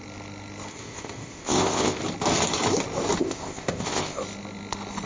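Rustling and crinkling that starts about two seconds in and goes on for a couple of seconds, with a few sharp clicks.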